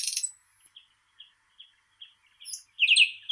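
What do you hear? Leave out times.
Thrush nightingale singing: about five loud phrases, each a series of rapidly repeated notes, clicks and rattling trills, with short pauses between them.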